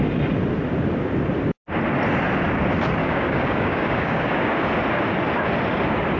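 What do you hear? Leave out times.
Wind buffeting the microphone on an exposed hilltop.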